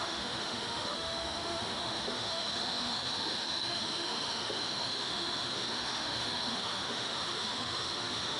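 Steady hiss, strongest in a high band, with faint steady tones beneath it; it cuts off suddenly near the end.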